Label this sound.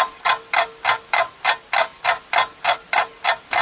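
clock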